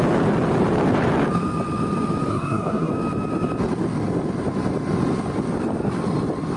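Loud wind rushing over the microphone together with engine and road noise from a vehicle travelling along a road, with a faint steady whine coming in about a second in.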